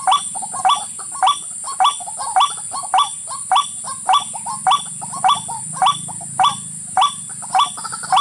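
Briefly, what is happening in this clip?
White-breasted waterhen calling.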